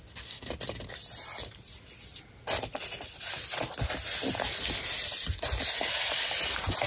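Hands rubbing and sliding paper envelope pages over a tabletop. A few light taps at first, then steadier paper rustling and scraping from about two and a half seconds in.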